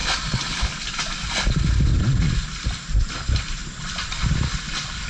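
River water splashing and sloshing around a person wading and swimming, with scattered small knocks and a louder low rumble about two seconds in.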